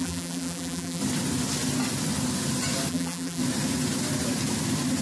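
Shrimp, chicken and steak sizzling on a teppanyaki steel griddle as the chef stirs them with a metal spatula and fork, with a few light clicks of metal on the steel about two to three seconds in, over a steady low rumble of room noise.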